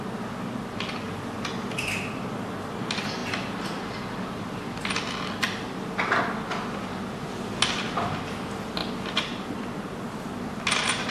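Scattered clicks and short scrapes of small hardware being handled as a boat canvas fitting's lower part is installed on a wooden board, about ten of them, more frequent in the second half, over a steady low hum.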